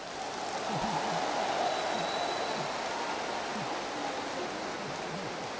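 A large audience applauding, the sound swelling over the first second or two and then slowly dying down.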